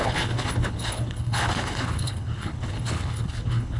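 Footsteps crunching and rustling through dry fallen oak leaves, from a dog's paws and a person walking alongside, with one louder crunch a little under two seconds in.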